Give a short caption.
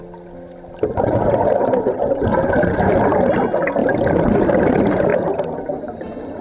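Scuba regulator exhaust heard underwater.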